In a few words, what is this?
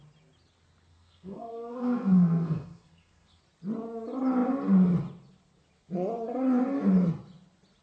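tiger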